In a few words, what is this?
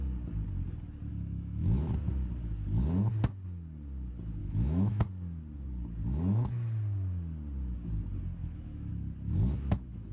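car exhaust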